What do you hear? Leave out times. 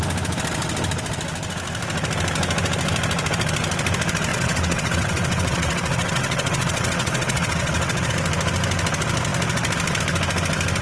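Fishing boat's open-mounted Dongfeng diesel engines running steadily under way, with the rush of the wake.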